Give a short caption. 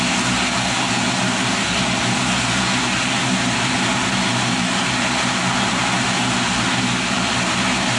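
Turboprop engines of a Dash 8 airliner running steadily at close range, a loud even propeller drone with a low steady hum that does not rise or fall.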